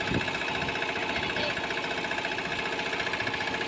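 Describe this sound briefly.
Mahindra Yuvraj 215 mini tractor's single-cylinder diesel engine running steadily with an even, rapid firing beat.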